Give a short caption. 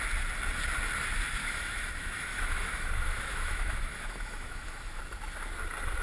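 Wind buffeting a GoPro's microphone as its wearer slides down a groomed ski run, with the rush and scrape of the board over packed snow.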